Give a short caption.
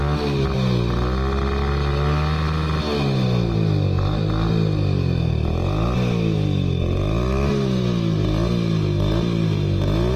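Hero Honda motorcycle's single-cylinder engine revved hard while standing, through an aftermarket M4 exhaust with its dB killer removed.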